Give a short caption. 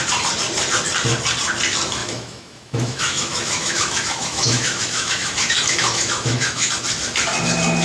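Wet hands rubbing together in quick scrubbing strokes, working a tree-derived natural soap into a lather; the rubbing pauses briefly a few times.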